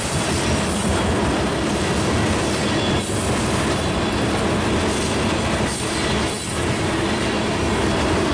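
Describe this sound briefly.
CSX freight train's cars rolling past at close range: a loud, steady rumble and rattle of steel wheels on the rails.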